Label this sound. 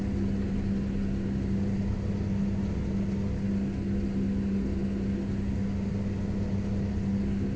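tractor engine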